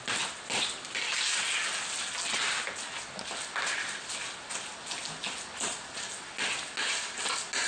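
A fork mashing cottage cheese mixed with eggs and powdered sugar in a bowl: irregular sharp knocks of the fork against the bowl over a soft squishing of the curd, the knocks coming more often near the end.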